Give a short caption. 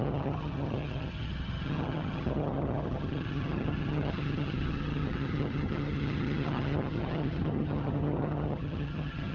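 Motorcycle engine running on the move.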